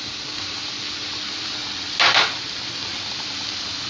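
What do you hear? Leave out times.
Chopped onion and green pepper sizzling steadily in hot oil in a frying pan.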